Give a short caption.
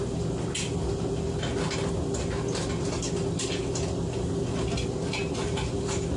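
Scattered light clicks and taps of kitchen items being handled at a counter, over a steady low hum.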